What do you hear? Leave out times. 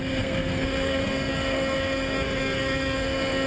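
Electric motor and propeller of a Skywalker 1880 FPV plane droning at a steady pitch, with wind rushing past the onboard camera.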